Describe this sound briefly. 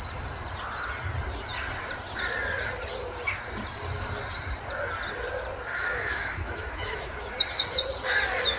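Birds calling at dawn: crows cawing again and again, with songbirds chirping and trilling high above them.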